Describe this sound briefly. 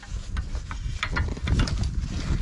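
Irregular clicks and knocks of a bike trailer's frame tubes and clamps being handled, as a clamp is loosened.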